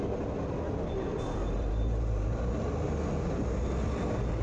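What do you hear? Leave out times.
Hong Kong tram running along the street.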